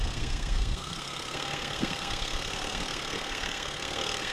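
ATV engine running at a steady pace while riding, with a heavy low rumble for the first second, then an even engine drone with a few short knocks from the sled and trail.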